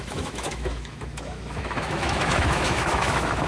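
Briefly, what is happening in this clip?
Motor vehicle engine running steadily at idle.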